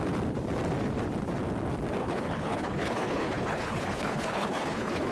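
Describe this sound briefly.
Strong wind buffeting the microphone, a loud, steady rush of noise, in the winds of a nearby tornado's circulation.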